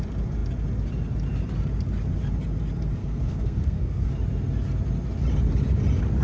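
Low, steady rumble of a vehicle rolling slowly, heard from inside the cab, growing louder about five and a half seconds in.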